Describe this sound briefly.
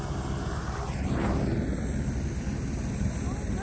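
A steady engine drone with a rushing noise over it, and a faint voice in the background.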